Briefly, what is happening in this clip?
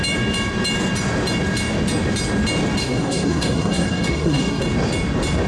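A freight train of tank cars and covered hopper cars rolling past close by: a steady rumble and rattle of wheels on the rails, with a few steady high-pitched tones riding over it.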